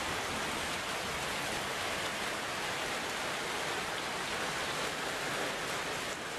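Heavy rain falling on a flooded driveway: a steady, dense hiss of drops splashing into standing water.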